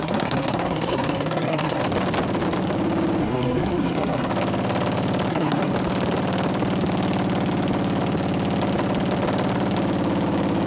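Harley-Davidson Shovelhead V-twin engine of a chopper running steadily while the bike is ridden, its note holding even throughout with no revving up or down.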